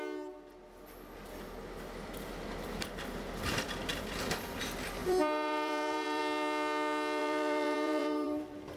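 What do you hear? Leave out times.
Diesel freight locomotive's air horn sounding at a grade crossing.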